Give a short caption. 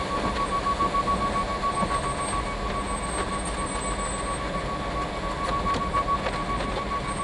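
Concrete mixer truck's diesel engine running low, heard from inside the cab, with a steady high-pitched tone sounding over it throughout.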